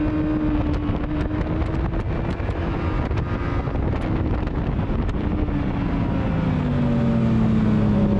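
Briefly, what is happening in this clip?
Sport motorcycle engine at high revs on a racetrack, heard from onboard.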